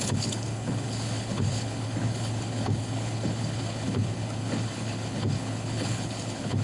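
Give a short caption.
Steady low hum inside a vehicle.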